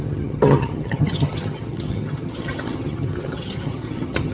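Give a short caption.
Spatula folding whipped cream into thick chocolate cake batter in a stainless-steel mixing bowl: soft scraping and squelching.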